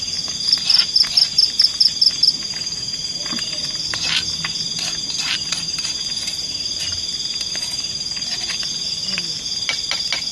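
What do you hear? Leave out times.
A night insect chorus.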